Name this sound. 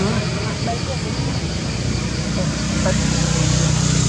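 rumble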